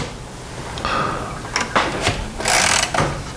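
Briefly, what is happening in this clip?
A 1938 Royal DeLuxe manual portable typewriter being typed on: keys struck one at a time, the typebars clacking against the platen in short runs with pauses between.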